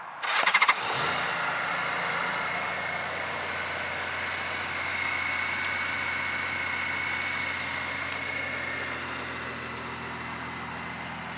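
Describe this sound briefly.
Honda Gold Wing GL1800 trike's flat-six engine being started.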